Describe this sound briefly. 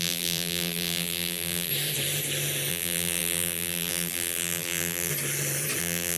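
International Harvester Pro Farm pulling tractor's turbocharged diesel engine held wide open under full load as it drags the weight-transfer sled: a steady, heavy drone at constant pitch with a high turbo whistle above it.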